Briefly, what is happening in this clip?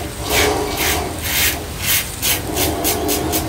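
Double-edge safety razor scraping through lathered beard stubble on a pass across the grain.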